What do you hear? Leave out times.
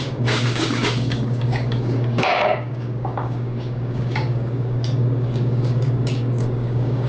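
Butcher's knife scraping and clicking against beef rib bones.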